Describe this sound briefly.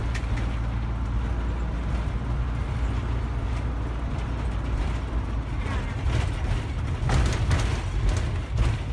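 A city bus's engine and cabin giving a steady low rumble as it drives through traffic, with a few sharp knocks or rattles.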